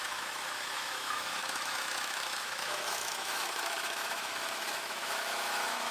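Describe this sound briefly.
Corded DeWalt reciprocating saw cutting through a carbon-fibre bike frame: a steady, loud buzzing rasp.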